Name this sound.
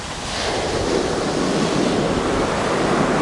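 ocean waves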